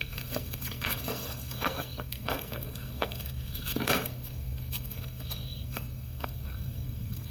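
Cardboard craft pieces being handled and pressed together by hand: scattered light taps, scrapes and rustles, with one sharp click a little past three and a half seconds in, over a steady low hum.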